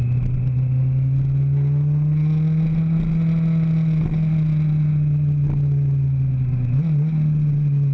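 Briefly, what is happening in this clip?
A road vehicle's engine running close up at speed, its pitch rising and falling with the throttle.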